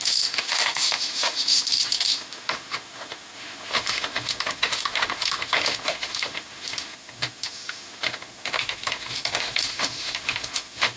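Small screwdriver tightening the mounting screws of a brushless model-aircraft motor: a run of irregular clicks and scrapes of metal on metal, thickest about half a second to two seconds in, as the screws are drawn up against silicone-tube spacers.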